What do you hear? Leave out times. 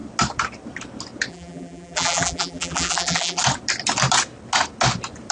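Typing on a computer keyboard.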